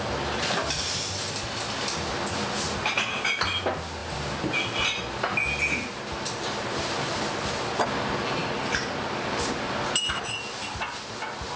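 Kitchen clatter: dishes and utensils clinking and knocking, with scattered sharp clicks.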